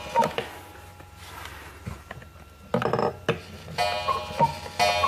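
Cuckoo clock calling as its minute hand is turned by hand: the two-note whistle, high then low, sounds once at the start and then, after a short clatter about two and a half seconds in, repeats about once a second.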